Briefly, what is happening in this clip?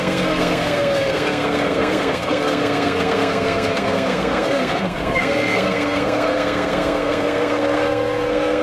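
Lola T70 Mk III B's 450 hp Chevrolet V8 at racing speed, heard from inside the cockpit, its note climbing and dropping over and over as it is driven hard around a circuit.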